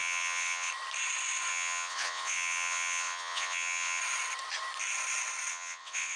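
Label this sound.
angle grinder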